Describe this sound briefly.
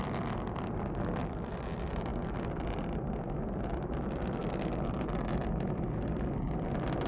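Soyuz-2.1a rocket's booster and core-stage engines running during ascent: a steady low rumble that holds even throughout.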